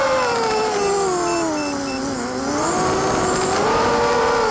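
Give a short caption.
DYS BE1806 brushless motors spinning 5045 propellers on a 260-size FPV quadcopter, heard from its onboard camera: a whine whose pitch rises and falls with the throttle.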